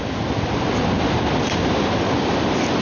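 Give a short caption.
Steady outdoor background noise, a low rushing haze.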